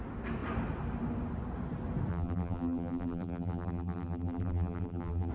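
Steady low rumble of road traffic on the freeway overpass, with no distinct events.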